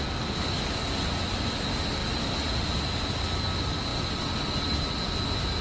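Steady low rumbling noise with a thin, constant high-pitched whine over it: rooftop background of wind and running equipment.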